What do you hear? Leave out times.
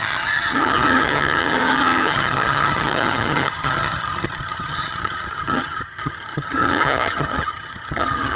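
Off-road dirt bike engine revving up and down over and over as it is ridden along a rough trail, with frequent clattering knocks from the bike over the bumps.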